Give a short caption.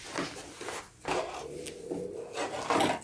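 Handling of an opened MRE food pouch and utensil: irregular rubbing and scraping with a few sharp clicks.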